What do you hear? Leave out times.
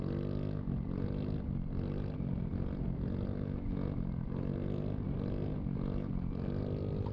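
GY6 150cc single-cylinder four-stroke scooter engine being ridden hard.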